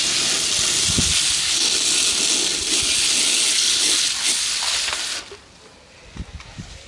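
Water spraying from a garden hose in a steady hiss that stops abruptly about five seconds in, followed by a few faint knocks.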